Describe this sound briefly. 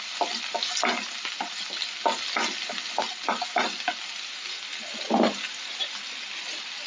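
Chopped shallots sizzling in hot coconut oil in a nonstick frying pan, stirred with a wooden spatula that scrapes and taps against the pan many times.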